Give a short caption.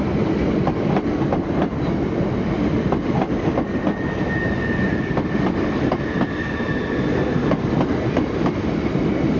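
Southern Class 377 Electrostar electric multiple unit pulling away.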